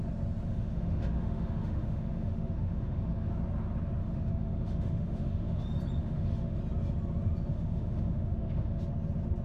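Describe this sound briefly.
Volvo B9TL double-decker bus heard from inside the saloon.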